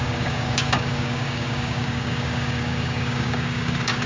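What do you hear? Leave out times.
Metal parts and hand tools clinking as a harmonic balancer puller is fitted to a crankshaft pulley.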